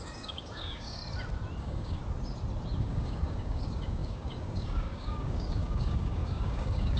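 Wind rumbling on the microphone, gusting louder from about one and a half seconds in, with birds chirping and calling now and then.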